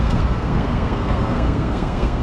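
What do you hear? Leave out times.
City street traffic: a steady rumble of passing vehicles.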